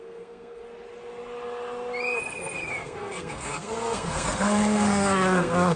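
A rally car's engine coming up a gravel forest stage, getting steadily louder as it nears and loudest as it passes close by near the end. There the engine note dips sharply in pitch a couple of times as the driver lifts and shifts.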